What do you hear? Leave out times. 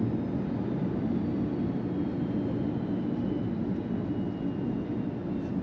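Airbus A330 cabin noise on the ground just after landing.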